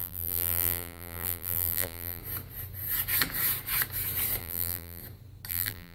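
A stick of chalk rubbed flat-side back and forth over a freshly sprayed chalkboard-paint surface in repeated scratchy strokes. This is the chalk seasoning of a new chalkboard, done before the first wipe-off.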